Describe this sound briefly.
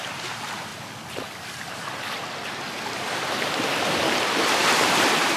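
Small waves breaking and washing up a sandy beach.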